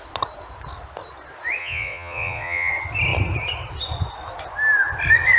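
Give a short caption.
Common blackbird singing: about five separate warbled phrases with short pauses between them, each ending in higher, thinner twittering notes.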